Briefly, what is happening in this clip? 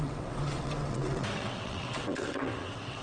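Long wooden bagel boards knocking and scraping against the metal of a wood-fired bagel oven, over a steady low kitchen hum.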